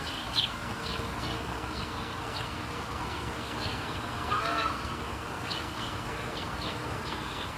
Grugapark, Virchowstr. 167 a, Essen, Deutschland - essen, gruga park, bird free fly areal
Im Gruga Park in der Vogelfreiflug Anlage. Die Klänge der Vogelstimmen und das Plätschern einer kleinen Fontäne im Vogelteich. Ein Flugzeug überquert die Anlage.
Inside the Gruga Park in an areal where birds are caged but are enabled to fly around. The sound of the bird voices and the water sounds of a small fountain inside the small bird lake. A plane is crossing the sky.
Projekt - Stadtklang//: Hörorte - topographic field recordings and social ambiences